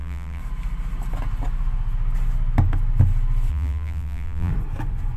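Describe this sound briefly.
Dough being pressed and rolled out on a plastic cutting board: soft rubbing and scraping, with scattered sharp knocks of a wooden rolling pin against the board, over a steady low hum.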